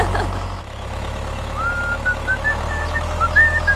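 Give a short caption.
Tractor engine running steadily at idle, a low even hum.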